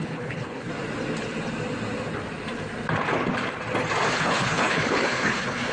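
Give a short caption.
SANY crawler excavator's diesel engine running steadily under hydraulic load while its bucket digs, scrapes and dumps broken quarry rock, with repeated stretches of heavy rock clattering and grinding.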